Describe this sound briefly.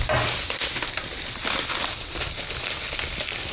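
Plastic packaging crinkling and crackling as hands open the bag around a replacement heating element.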